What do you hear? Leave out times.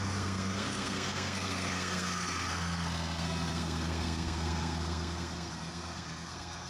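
Coach bus approaching, passing close by and driving away.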